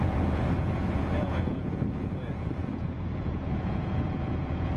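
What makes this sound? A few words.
diesel truck engine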